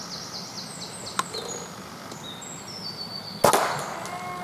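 Silenced Theoben Rapid air rifle fired once, about three and a half seconds in: a single sharp crack with a short ring-out, the shot that hits the squirrel. A bird chirps quickly in the first second.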